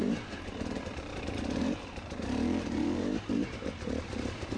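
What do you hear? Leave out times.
KTM 300 XC-W two-stroke single-cylinder dirt bike engine revving hard and falling back over and over as it is ridden along a trail.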